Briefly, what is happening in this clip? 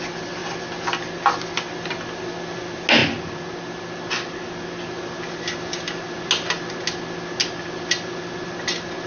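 Screwdriver turning screws into the sheet-metal underside of a Sannce DVR, fastening a 3.5-inch hard drive inside: scattered small clicks and ticks, with a few sharper metallic knocks as the case is handled.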